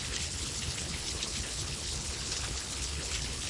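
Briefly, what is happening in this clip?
Rainstorm: steady rain falling, an even hiss of drops, mostly high-pitched, speckled with countless small drop ticks.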